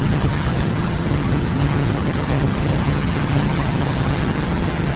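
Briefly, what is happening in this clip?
Steady road noise of a car at highway speed on wet pavement: tyre hiss and wind noise with a heavy low rumble, unchanging throughout.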